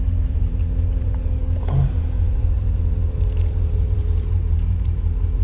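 Steady low rumble of an idling engine with a faint hum of steady tones over it, and a brief faint sound about one and a half seconds in.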